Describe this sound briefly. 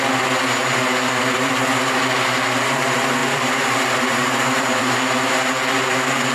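SkyDrive SD-03 eVTOL hovering on its electric multirotor propellers: a steady, even drone-like hum of spinning rotor blades with a thin high whine above it.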